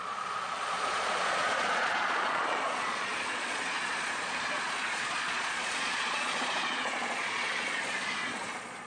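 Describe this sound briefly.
RegioJet electric-locomotive-hauled passenger express passing at speed: a rush of wheels on rail and air that builds to a loud peak.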